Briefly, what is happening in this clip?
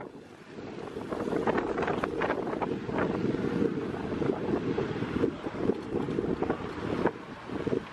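Wind rushing over the microphone, mixed with road and engine noise, while riding through city traffic in a small open vehicle.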